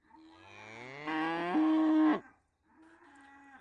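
A cow mooing twice: a long low moo that rises in pitch and swells loud before breaking off, then a second, quieter and shorter moo.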